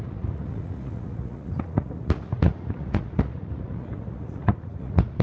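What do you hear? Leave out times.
Aerial fireworks shells bursting in a large display: many sharp bangs in quick, irregular succession over a continuous low rumble.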